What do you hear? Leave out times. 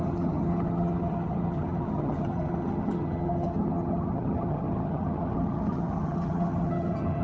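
LAZ-E301 trolleybus pulling away and accelerating, heard from inside the cabin.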